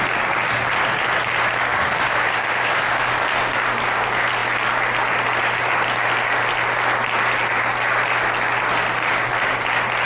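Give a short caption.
Crowd applauding steadily, with a low steady hum underneath.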